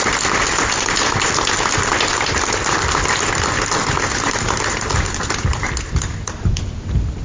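Audience applauding, the clapping thinning out and dying away about six and a half seconds in.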